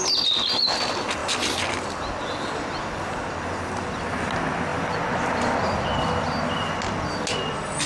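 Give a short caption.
Birds chirping in the background, with a few sharp clicks from handling.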